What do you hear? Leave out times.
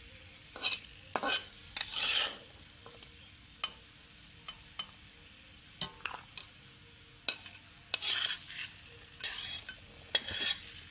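Flat metal spatula scraping and clinking against a metal kadhai as roasted almonds and raisins are stirred and scooped out of hot ghee, in short irregular strokes with a light sizzle.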